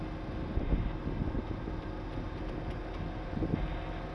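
Rollback tow truck's winch pulling a van up onto its steel deck, the truck's engine running steadily under the winch load. Low thumps about a second and a half, one, and three seconds in as the van's wheels roll up onto the bed.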